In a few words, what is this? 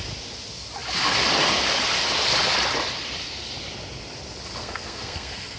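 sea waves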